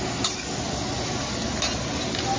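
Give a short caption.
Vegetables sizzling on a hot steel teppanyaki griddle.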